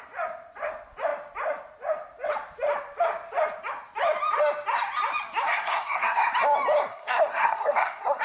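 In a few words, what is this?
dog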